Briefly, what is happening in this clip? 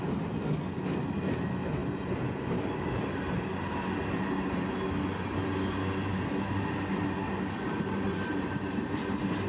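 Freight cars of a long manifest train rolling past close by: a steady, loud rumble and clatter of steel wheels on the rails.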